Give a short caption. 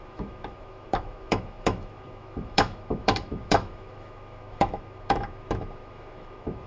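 Light blows of a soft-faced mallet on a crankshaft timing gear, driving it onto the crankshaft snout of a Chevy 350 small-block V8: a series of irregularly spaced sharp taps as the gear is worked on until it seats.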